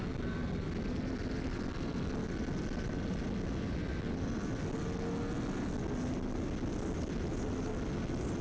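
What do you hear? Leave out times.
2018 Yamaha R1 sportbike engine running hard at high speed under heavy wind rush on the rider's microphone. The engine note climbs slowly.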